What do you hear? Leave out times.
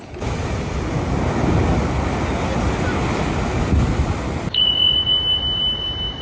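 Sea surf rushing and wind buffeting the microphone, a loud, churning noise.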